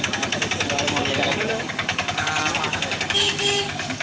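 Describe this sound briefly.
A small vehicle engine running close by with a rapid, even beat, under people talking.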